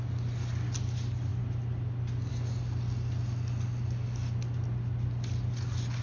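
Rotary cutter rolling through printer paper on a cutting mat, then light paper rustling as the trimmed pages and cut-off strips are handled, over a steady low hum.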